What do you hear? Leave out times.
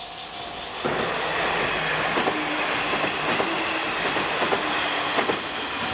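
Japanese level-crossing warning bell ringing in a steady repeating pattern as a diesel railcar train passes over the crossing.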